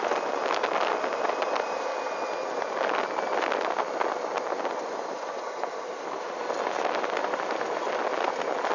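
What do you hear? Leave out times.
Electric go-kart conversion driving along a street: steady rush of wind and tyre noise, with a faint steady high whine through much of it and scattered clicks and knocks. The drive is quiet enough that the motor barely shows under the wind.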